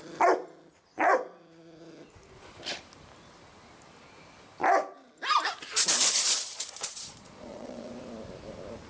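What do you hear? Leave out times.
Dogs barking in play.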